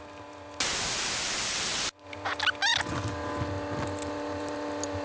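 Air hissing out of a trailer tire's valve stem as the valve core is pressed, for about a second before cutting off sharply; a second hiss starts at the very end. The brief drop in tire pressure is what wakes the new TPMS valve-stem sensor so the truck can learn it.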